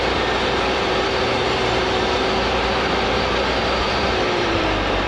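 Portable table saw running with a steady whine, its blade tilted to 45 degrees to rip a bevel along thin Sapele mahogany strips. The pitch sags slightly near the end, and the sound cuts off suddenly just before the end.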